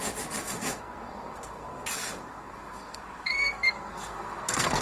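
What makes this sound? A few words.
handsaw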